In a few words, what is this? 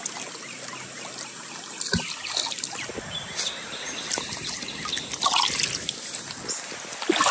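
water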